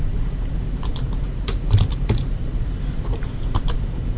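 Computer keyboard typing: about ten scattered keystrokes, some in quick pairs, over a low steady hum.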